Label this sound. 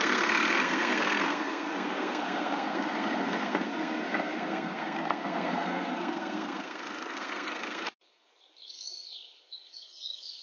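engine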